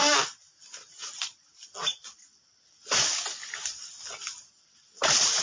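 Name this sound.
pole cutter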